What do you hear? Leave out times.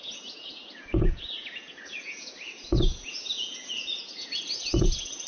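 Small birds chirping and twittering continuously.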